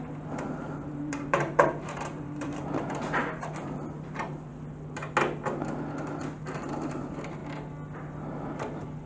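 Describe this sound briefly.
Screws being tightened to mount a 200 mm case fan on a metal PC case panel: irregular small clicks and light knocks of the screwdriver, screws and panel being handled, over a steady low hum.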